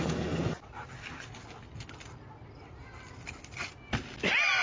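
Dog vocalizing: a short, loud, high whine with a sliding pitch near the end, after a stretch of faint background noise.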